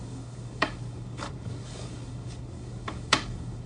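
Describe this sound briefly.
Fluffy yellow slime squeezed and poked by fingers, giving scattered sharp sticky pops and crackles, about ten in all, over a faint steady hum.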